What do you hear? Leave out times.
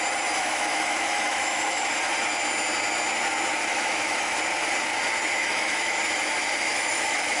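Bissell ProHeat 2X Revolution carpet cleaner running steadily, its suction motor drawing through the handheld upholstery tool as it is worked over a fabric sofa arm.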